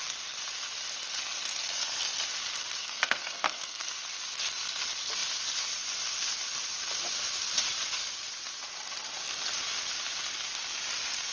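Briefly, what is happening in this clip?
Oil sizzling steadily in a frying pan as vegetables, turkey and egg are stir-fried for fried rice.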